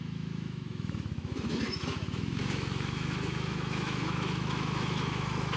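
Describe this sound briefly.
Bolens G-14 lawn tractor's engine running steadily under load while it pushes an old metal grill with its front blade.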